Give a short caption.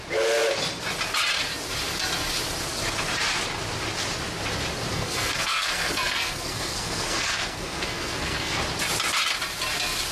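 Footplate noise of steam locomotive 5910 running under way, with occasional short knocks.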